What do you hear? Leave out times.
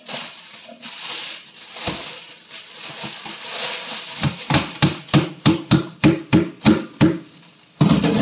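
Water running and splashing in a sink in several bursts.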